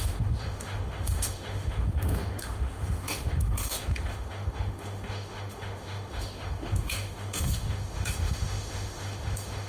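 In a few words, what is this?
spoon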